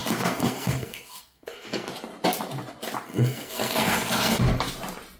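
Paper padded mailer rustling and tearing as it is pulled open, a string of irregular crinkles and scrapes with brief pauses.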